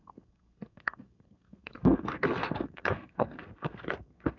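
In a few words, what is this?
eating cereal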